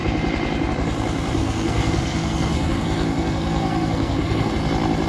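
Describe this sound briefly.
Bell UH-1 'Huey'-type helicopter hovering low, its two-bladed main rotor and turbine engine running steadily at an even level.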